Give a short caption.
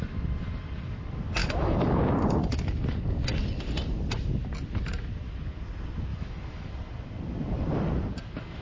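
Wind buffeting an action camera's microphone in the air under a parasail.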